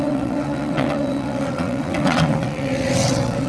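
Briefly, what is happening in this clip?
JCB 3DX Super backhoe loader's diesel engine running steadily while the backhoe arm works.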